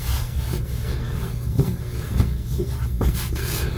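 A towel rubbing over a bare, wet forearm to dry it, as faint, scratchy strokes with a few soft ticks, over a steady low hum.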